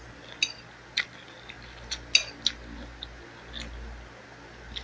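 Metal chopsticks clicking as noodles are picked up: a string of sharp, irregularly spaced clicks, most of them in the first three seconds.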